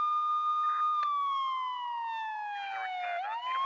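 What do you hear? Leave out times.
Siren wailing in a slow rise and fall.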